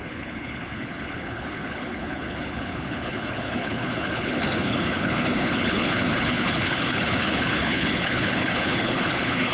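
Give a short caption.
Colas Rail Class 37 diesel locomotives, English Electric V12-engined, hauling a test train past the platform.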